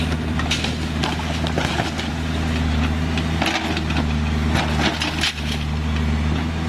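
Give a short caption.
New Holland B95B backhoe loader's diesel engine running steadily under load, with repeated knocks, clatter and crunching of concrete block and debris as its bucket breaks down walls.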